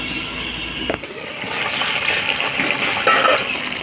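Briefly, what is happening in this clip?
Okra in a spiced yogurt gravy sizzling in a pan, with sharp clicks of a spatula knocking against the pan.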